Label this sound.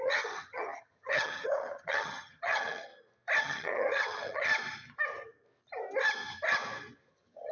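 dog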